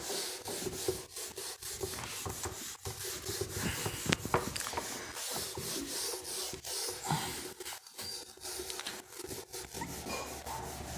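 Hand-writing strokes: a pen or marker scratching and rubbing on a writing surface in short, irregular strokes.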